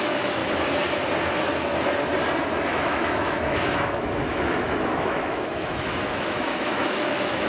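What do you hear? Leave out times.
Jet airliner engines running in flight, a steady rushing roar with a thin whine that slowly falls in pitch.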